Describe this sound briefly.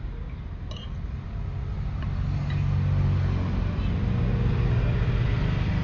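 Road traffic: vehicle engines running and passing, a low hum that rises and falls.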